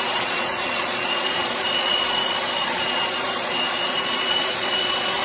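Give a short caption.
Electric drywall sander running steadily, sanding dried plaster patches.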